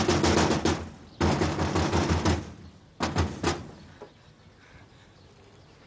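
Rapid knocking on a window pane in two long flurries and a short final one, then quiet.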